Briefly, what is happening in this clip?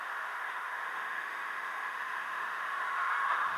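Steady hiss inside a parked car.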